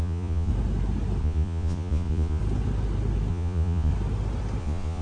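Steady low rumble of a tractor-unit truck's engine and tyre noise, heard inside the cab while cruising at highway speed.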